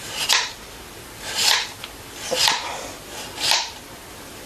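Kitchen knife slicing a potato into thin rounds on a plastic cutting board: four strokes about a second apart, each a short cutting sound ending in a sharp tap of the blade on the board.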